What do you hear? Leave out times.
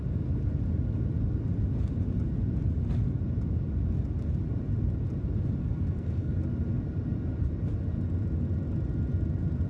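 Jet airliner's engines and rolling rumble heard from a cabin seat over the wing as the plane moves along the runway: a loud, steady, deep rumble.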